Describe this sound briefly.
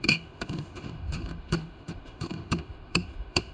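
Light, irregular plastic clicks and knocks from a small child's hands working at the top of a plastic water cooler.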